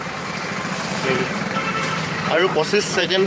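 Steady background noise with a low hum. A man starts speaking about two and a half seconds in.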